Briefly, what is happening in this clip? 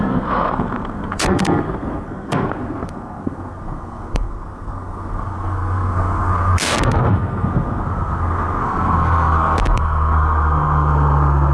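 Aerial fireworks shells bursting overhead.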